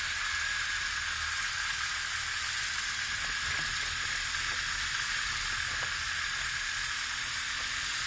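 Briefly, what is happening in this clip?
BMW R1200GS boxer-twin engine running steadily while riding, with a constant low rumble under steady wind and road hiss.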